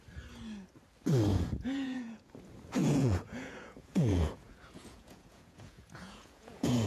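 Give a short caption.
A person coughing repeatedly: about eight harsh coughs, singly and in pairs, with short pauses between.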